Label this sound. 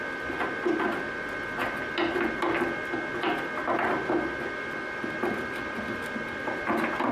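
welder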